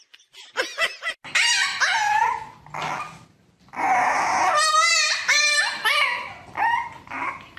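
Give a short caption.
A French bulldog puppy whining and howling.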